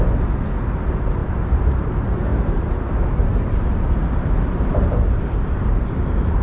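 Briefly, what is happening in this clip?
Steady low rumble of traffic on the Manhattan Bridge, mixed with wind buffeting the microphone on the open bridge walkway.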